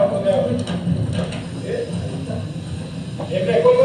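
Indistinct speech, muffled and hard to make out, over a steady low background, with a louder voice near the end.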